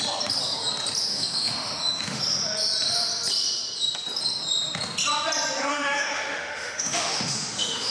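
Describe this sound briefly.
Basketball being dribbled on a hardwood gym floor during play, with players' voices calling out, echoing around the hall.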